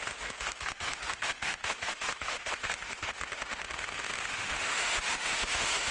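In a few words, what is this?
fireworks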